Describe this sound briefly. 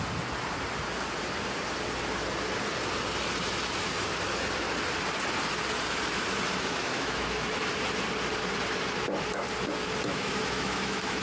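Automatic ramen cooker heating a paper bowl of instant ramen on its induction burner: a steady hiss of water heating.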